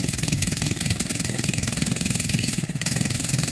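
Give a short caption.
Small engine of a child's mini bike running as it is ridden, its sound rising and falling with several brief dips.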